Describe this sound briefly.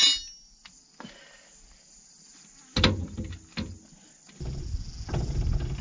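Steel tools, a jack and wheel brace, clanking and clinking as they are handled to change a shredded tyre on a 4WD, with a few knocks.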